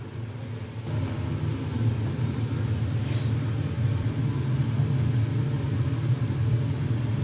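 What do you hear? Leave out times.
Steady low mechanical rumble with a few light clicks and knocks.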